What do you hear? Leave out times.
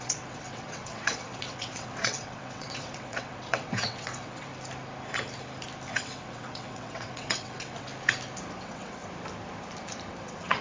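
Irregular small clicks, taps and scrapes of a hand tool and plastic parts on a STIHL chainsaw as it is cleaned by hand.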